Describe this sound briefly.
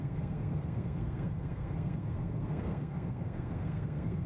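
Cabin noise of a Boeing 777-200 rolling along the runway just after landing: a steady low rumble from the wheels and airframe.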